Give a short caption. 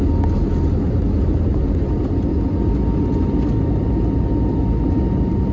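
Cabin-side sound of an Airbus A320neo's CFM LEAP-1A turbofans at takeoff thrust, a loud, steady rumble with a faint whine, as the jet leaves the runway and climbs.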